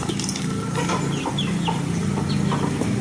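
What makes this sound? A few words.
chicken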